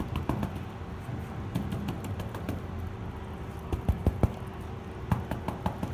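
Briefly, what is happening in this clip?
Brood comb being picked apart by hand over a ceramic plate, with larvae dropping onto the plate.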